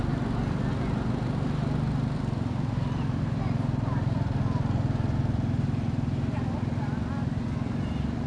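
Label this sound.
voices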